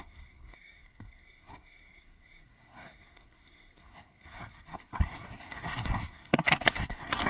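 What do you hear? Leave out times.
Rubbing and jolting noise from a body-worn action camera carried by a runner on a rough dirt trail. It comes in irregular loud bursts.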